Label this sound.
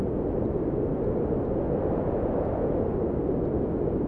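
rumble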